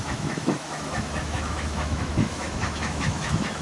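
Steam locomotive pulling a train slowly, with steam hiss and a quick regular beat of exhaust, about four pulses a second, over a low rumble.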